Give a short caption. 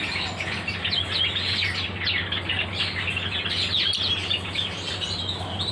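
Violet lovebirds chattering without pause in rapid, high-pitched chirps and squawks, over a steady low hum.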